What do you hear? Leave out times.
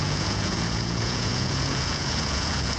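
Steady city road traffic: a constant wash of tyre and engine noise, with the low hum of vehicle engines rising and falling as cars pass.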